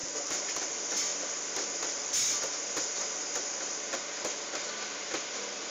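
Improvised drum kit of pails and metal pans beaten by hand in a rhythm of metallic strikes, with an acoustic guitar strummed along.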